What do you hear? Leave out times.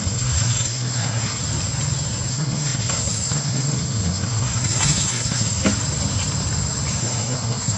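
Outdoor ambience: a steady high-pitched insect drone over a low steady hum.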